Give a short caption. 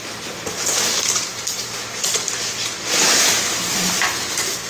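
Scattered small clicks and knocks of things being handled.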